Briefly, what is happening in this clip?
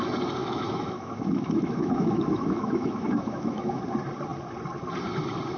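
Scuba diver breathing through a regulator underwater, with a short hiss on each inhalation and a long low rumble of exhaled bubbles. About three breaths repeat in a slow cycle.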